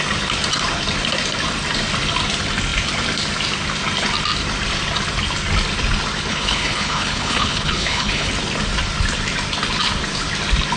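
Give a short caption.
Steady splash and rush of water pouring into a koi pond, over a low steady hum. Scattered clicks and knocks of a plastic air pump housing being handled and its bolts fitted.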